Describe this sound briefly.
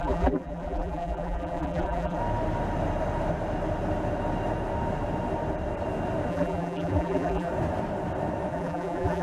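Tatra T5C5 tram running along the track, heard from inside the driver's cab.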